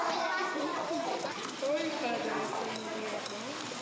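Children's voices talking and calling over one another, a busy overlapping chatter.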